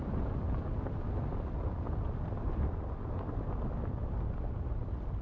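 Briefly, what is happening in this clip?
Wind buffeting the microphone as it travels, a steady low rumble with a vehicle's running and road noise beneath it.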